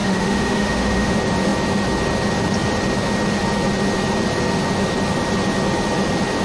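Steady hum and hiss of a forge blower pushing air into the fire while the blade heats, with a faint tick near the end.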